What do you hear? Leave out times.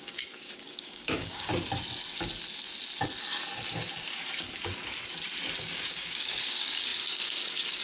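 Ribeye steak sizzling in melted butter in a stainless steel skillet.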